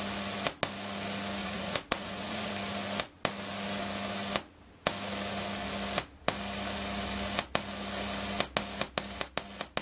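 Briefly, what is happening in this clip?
Small half-bridge solid-state Tesla coil throwing a purple spark into the air.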